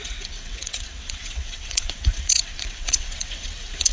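Snowboard binding straps being ratcheted tight by gloved hands: a few sharp, separate clicks about half a second to a second apart, over a steady low rumble.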